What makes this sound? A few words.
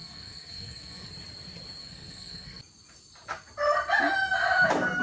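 rooster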